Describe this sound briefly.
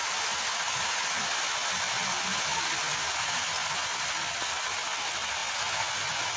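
Steady rain falling on floodwater, an even hiss with no let-up.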